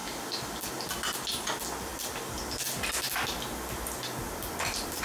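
Cumin seeds frying in hot oil for a tempering: a steady sizzle broken by many irregular sharp crackles and pops.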